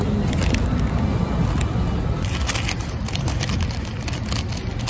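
Plastic fork cutting through a canelé's crisp crust on its paper wrapper: a run of sharp crackles and clicks starting about halfway through, over a steady low rumble of street traffic.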